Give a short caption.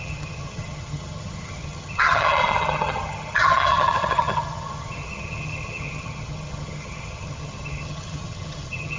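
A wild turkey gobbler gobbling from its roost in a tree.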